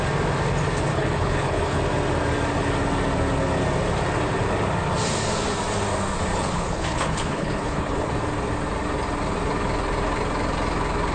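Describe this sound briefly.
Interior of a Scania CN270UB city bus on the move.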